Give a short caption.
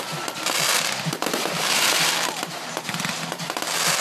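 Fireworks going off: a rapid, irregular run of sharp pops and crackles over swelling hiss from burning sparks.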